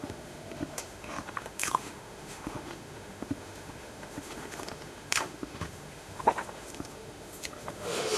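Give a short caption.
Close-miked eating: a man chewing and biting mouthfuls of rice mixed with fried bitter gourd, potato and onion, with many small wet mouth clicks and smacks.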